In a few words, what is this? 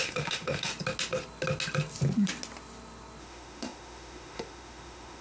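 spoon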